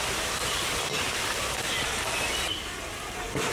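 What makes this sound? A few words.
frying oil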